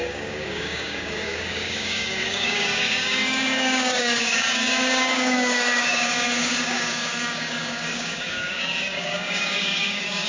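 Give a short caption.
Several F100 racing karts with 100cc two-stroke engines lapping the track. The engines' pitch rises and falls as the karts accelerate and pass, and the sound swells loudest several times as the pack goes by.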